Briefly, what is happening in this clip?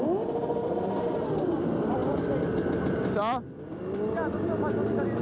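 Several motorcycle engines revving up and down over and over, their pitch rising and falling in overlapping sweeps over a steady low rumble. The nearest is the rider's own dirt bike, with others riding alongside.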